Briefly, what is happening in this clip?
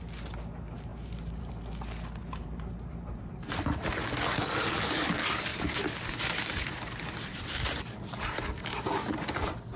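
Packaging being handled by hand as parcels are unpacked: plastic wrap, paper packets and cardboard crinkling and rustling in irregular bursts.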